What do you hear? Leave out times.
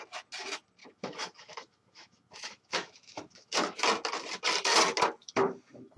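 A cardboard packaging box being handled and opened by hand.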